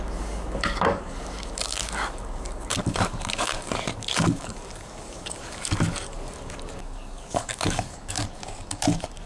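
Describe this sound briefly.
A raw goose being cut up with a knife on a wooden cutting board: irregular knocks, taps and thuds of the carcass, knife and hands against the wood, scattered throughout.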